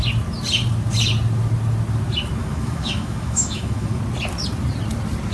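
Small songbirds chirping: about a dozen short, high, down-slurred chirps scattered irregularly, over a steady low hum.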